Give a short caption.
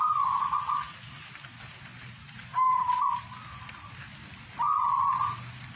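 Zebra dove (perkutut) cooing.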